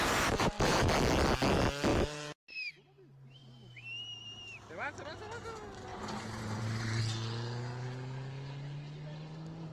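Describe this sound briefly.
Rally cars on a gravel stage coming through one after another, their engines revving up again and again as they climb through the gears.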